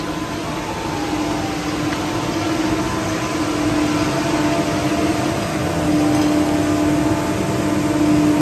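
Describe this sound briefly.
Cable car station machinery running: a steady mechanical hum with several held tones, growing gradually louder.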